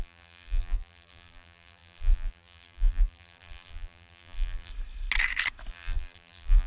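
Footsteps of a person walking through dry grass and scrub, heard as dull irregular thumps on a body-worn microphone, with rustling of stalks and twigs. About five seconds in, a brief, louder swish of brush against the microphone.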